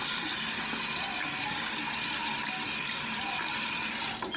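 Bathroom tap running steadily into a sink, shut off near the end.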